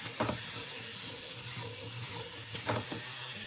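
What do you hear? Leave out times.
Clockwork of wind-up plastic toys whirring steadily.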